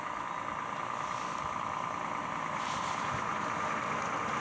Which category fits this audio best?
Sound effects > Vehicles